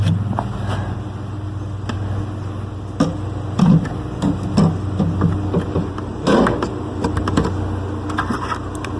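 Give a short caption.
A dog barking in short, sharp barks.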